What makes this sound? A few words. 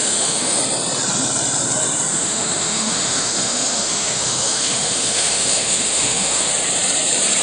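water pouring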